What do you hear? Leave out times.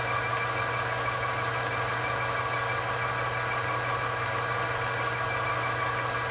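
Manual lathe running at a steady speed, with a constant low hum and a steady higher whine from the spindle drive, while a high-speed steel tool bit turns the spinning workpiece.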